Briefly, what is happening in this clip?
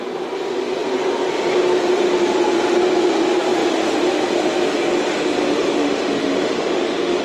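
JNR 115 series six-car electric train pulling in alongside a station platform and slowing. Its running noise builds as it draws level, with a whine that falls in pitch.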